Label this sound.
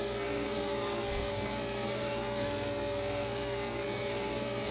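spray gun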